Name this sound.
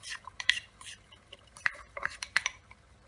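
glassware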